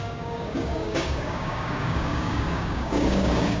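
Street traffic: a steady motor-vehicle hum and low rumble that swells louder near the end.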